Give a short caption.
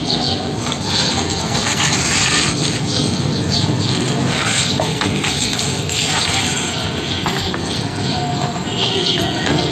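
Small birds chirping in the background, short high calls scattered throughout, with a few light knocks and rustles from plastic toy trucks and foam pieces being handled.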